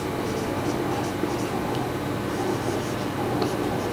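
Whiteboard marker writing on a whiteboard: faint, irregular scratching strokes.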